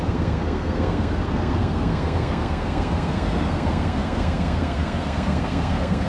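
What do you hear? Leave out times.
Water of a rocky stream below a waterfall rushing and splashing over rocks, a steady rush with a low rumble of wind on the microphone.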